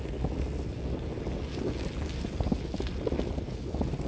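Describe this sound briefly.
Wind buffeting the microphone of a bicycle-mounted camera, mixed with the steady grainy noise of bicycle tyres rolling over a dirt and gravel track.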